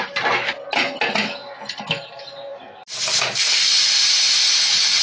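A spoon stirring dal and water in a pressure cooker, with irregular scraping and sloshing. About two and a half seconds in, this gives way to the pressure cooker whistling: a loud, steady hiss of steam venting under its weight for about two and a half seconds, which stops abruptly. The hiss is the sign that the dal is cooking under pressure.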